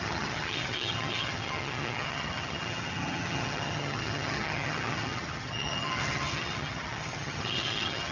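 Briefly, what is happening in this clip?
Steady traffic noise of a congested city street: vehicle engines running in a jam, with people's voices in the background.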